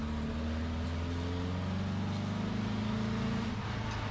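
Air-cooled VW Beetle flat-four engine pulling the car along, freshly tuned up with a Solex 30/31 carburettor. The engine note climbs steadily for a couple of seconds, then drops back near the end.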